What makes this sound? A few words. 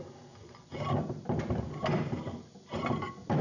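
bench vise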